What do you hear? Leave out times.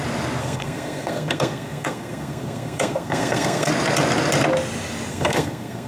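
Canon Pixma MG7120 inkjet printer starting up and initializing after being powered on: a steady mechanical hum.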